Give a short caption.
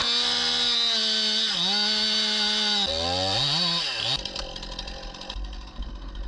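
Two-stroke Stihl top-handle chainsaw revving.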